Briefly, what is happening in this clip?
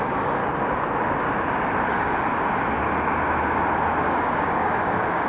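Steady road traffic: cars, vans and a box truck passing on a busy multi-lane street.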